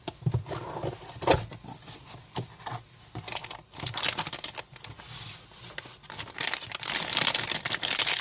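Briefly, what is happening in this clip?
A cardboard box being opened and handled, with a few knocks and rustles and one sharp knock.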